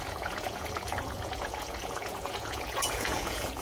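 Thick egg curry gravy simmering in a kadai: a steady bubbling, thick with small pops. A spatula clicks against the pan about three seconds in.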